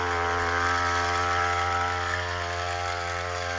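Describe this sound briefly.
Small engine of a motorized backpack sprayer running steadily, blowing spray mist.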